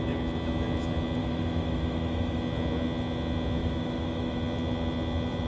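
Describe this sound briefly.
Cabin noise of a Boeing 737-800 in flight, heard at a window seat beside its CFM56-7B turbofan engine: a steady, even drone with a low rumble and several steady whining tones over it.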